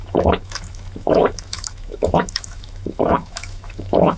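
A person drinking through a straw, close-miked, with a wet gulp of swallowing about once a second, five in all, and small wet clicks of the mouth between them.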